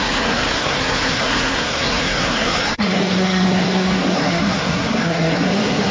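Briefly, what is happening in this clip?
Antique boat engines running, two in turn. An old engine idles steadily.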